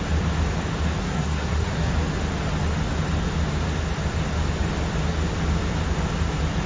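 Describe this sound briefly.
Steady cabin noise of a jet airliner in flight: a constant low hum of engines and airflow, with a faint thin high tone above it.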